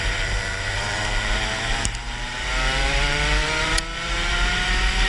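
Rotax Max 125cc single-cylinder two-stroke kart engine pulling through a corner at lower, wavering revs, then revving steadily higher from about halfway through as the kart accelerates down the straight. The kart is geared long (72/12) for this twisty track, so it comes out of the corners slowly.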